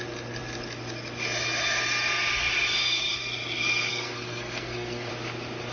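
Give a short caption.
Bandsaw running with a steady motor hum while its blade cuts through a wooden blank that is rotated on a pivot pin to saw a circle.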